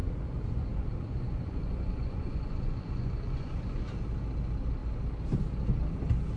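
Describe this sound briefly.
Car road and engine rumble heard from inside the cabin while driving.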